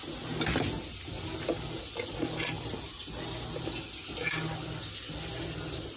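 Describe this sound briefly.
Emeril Lagasse pressure cooker–air fryer being handled: scattered knocks and clatters of its lid and inner pot.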